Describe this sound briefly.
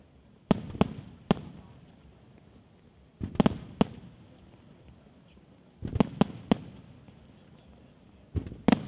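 Aerial firework shells bursting in the sky.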